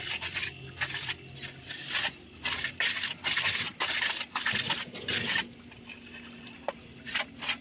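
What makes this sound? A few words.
trowel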